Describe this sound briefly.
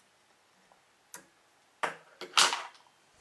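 Fly-tying tools being handled at the vise: a few light clicks.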